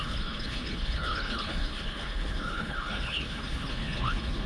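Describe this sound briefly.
Birds calling.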